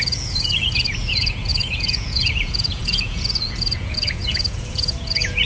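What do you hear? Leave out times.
Nature ambience of many small birds chirping with short, quick calls over a low rumbling background.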